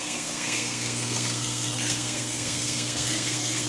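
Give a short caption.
Water running steadily into an aquaponics swirl filter bucket as the pump circulates it from the fish tank.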